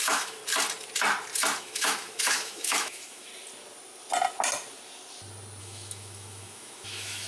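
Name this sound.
knife chopping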